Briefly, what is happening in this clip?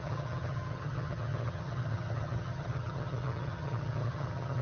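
Crawler bulldozer's diesel engine running at a steady speed, heard from the operator's seat: a loud, constant low drone with no change in pitch.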